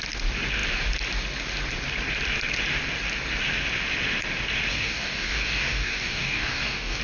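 Skis sliding over snow in a steady hiss, with wind rumbling on the microphone and a few sharp clicks scattered through.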